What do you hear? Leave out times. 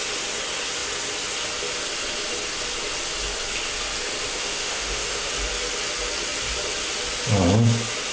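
A bathroom tap running steadily, an even rush of water.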